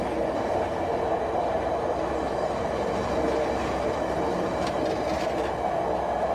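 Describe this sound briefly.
VIA Rail's The Canadian, a train of stainless steel Budd passenger cars, rolling past close by: a steady rumble of wheels on rail with a ringing tone and scattered clicks as the wheels cross rail joints.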